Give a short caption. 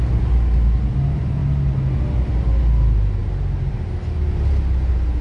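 Volvo B9TL double-decker bus heard from inside the lower-deck cabin: the six-cylinder diesel and driveline rumble as the bus pulls along, the rumble stepping up and down through gear changes.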